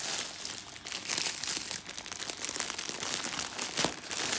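Clear plastic wrapping crinkling and rustling as it is handled and pulled open, a dense run of small crackles with a sharper click about four seconds in.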